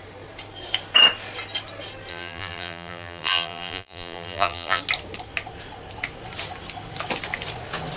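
Two sharp clinks of steel cookware, then scattered light ticks. Near the end a sizzle builds as seeds go into hot oil in a small tempering pan.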